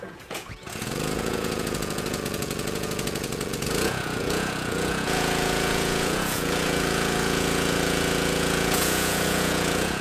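Subaru engine of a gas pressure washer starting after a few clicks, catching about half a second in and then running steadily. About three and a half seconds in its note changes as the spray wand is put to use.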